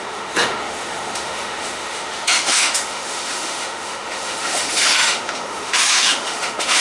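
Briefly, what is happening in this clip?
Spot welding on a classic Mini's boot floor.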